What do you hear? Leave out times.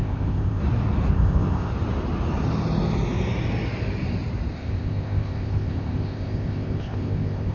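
Diesel buses, an articulated transit bus and highway coaches, driving past one after another with a steady low engine rumble and traffic noise.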